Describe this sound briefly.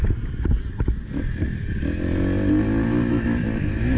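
KTM motocross bike engine revving hard and easing off over and over as it is ridden round a dirt track, pitch climbing and dropping repeatedly. Heard from a helmet chin-mount camera with wind rush over the microphone.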